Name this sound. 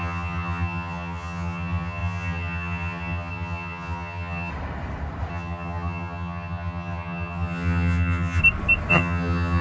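car beeper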